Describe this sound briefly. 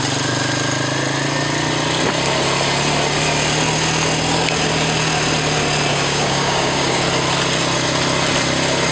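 Four-wheeler (ATV) engine running steadily under way, its pitch drifting gently up and down with the throttle.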